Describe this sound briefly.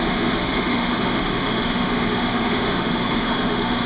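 Wood lathe running steadily while a bowl gouge cuts inside a green pear-wood bowl, shaving off curls of wood.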